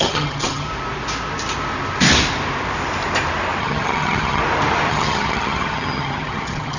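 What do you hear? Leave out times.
Metal fire-exit door with a push bar.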